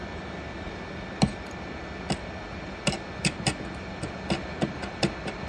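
Razor blade held in pliers scraping off the excess melted LDPE plastic from a patched crosslinked-polyethylene fuel tank: a dozen or so sharp, irregular ticks and clicks starting about a second in, over a faint steady hum.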